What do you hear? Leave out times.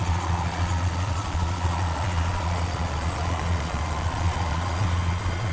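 Helicopter running on the ground before takeoff.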